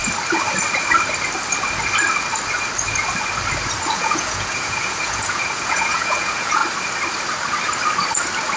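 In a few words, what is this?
rain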